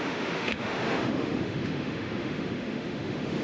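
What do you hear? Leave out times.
Steady wash of ocean surf.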